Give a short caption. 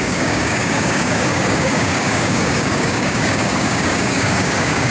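Waterfall on a fast mountain river: heavy white water pouring over a broad rock and concrete ledge, a steady loud rush.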